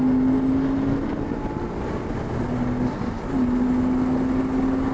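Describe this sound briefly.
Race car engine running under load.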